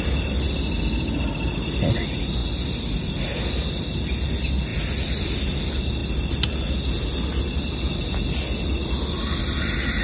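Crickets chirring steadily at night: a thin, continuous high trill.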